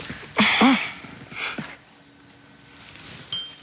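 A woman's breathy, sigh-like 'oh' about half a second in, then quiet small movement sounds, with a brief light clink of a china cup against its saucer near the end.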